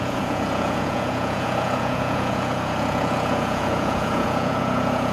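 Portable band sawmill with a single-cylinder Honda GX390 OHV engine running steadily while its band blade cuts through a squared log.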